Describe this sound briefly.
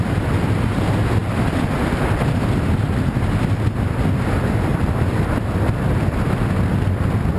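Steady wind rushing over the microphone of a motorcycle at road speed, with the engine running underneath.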